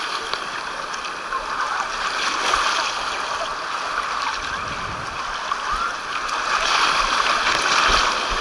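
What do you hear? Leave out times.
Rushing water on a water slide.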